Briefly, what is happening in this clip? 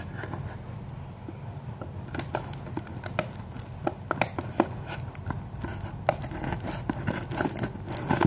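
Plastic packaging and tape crinkling and tearing as a parcel is cut and pulled open with scissors.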